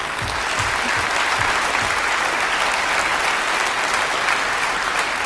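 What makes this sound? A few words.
audience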